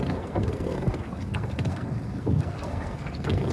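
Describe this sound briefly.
Water splashing and slapping irregularly against the hull of a small Melonseed sailing skiff under way in a chop, with wind rumbling on the microphone.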